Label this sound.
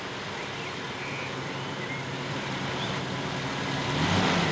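vehicle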